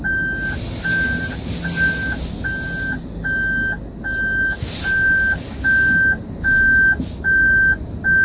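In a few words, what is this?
reverse buzzer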